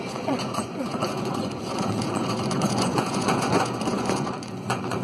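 Metal shopping cart being pushed along a hard store floor, its wire basket rattling and clattering steadily.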